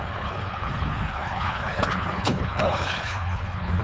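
Steady low rumble of an idling truck engine, with a few sharp clicks and knocks about two seconds in as the cab door is opened and climbed into.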